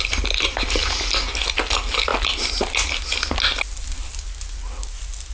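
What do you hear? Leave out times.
Close-miked eating sounds: crunching and chewing of chocolate-glazed eclairs, with crisp crackly clicks.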